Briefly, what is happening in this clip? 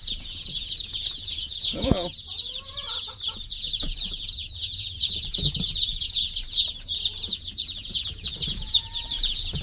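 A large brood of day-old chicks peeping without pause, many short falling cheeps overlapping into one high chorus.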